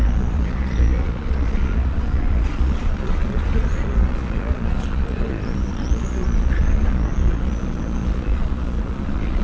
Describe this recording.
pedestrians, two women talking, construction works in the distance, the city, the country & me: june 18, 2013